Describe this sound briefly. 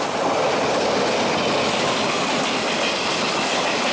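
A Taiwan Railways E1000 push-pull Tze-Chiang express running past close by on the platform track.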